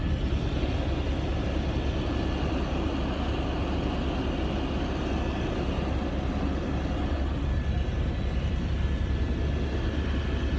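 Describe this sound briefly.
Helicopter engine and rotor noise heard from inside the cabin in flight.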